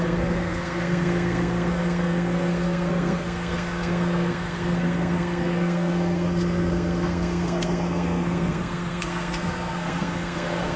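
Steady, even drone of a party boat's engine running, holding one low pitch without change.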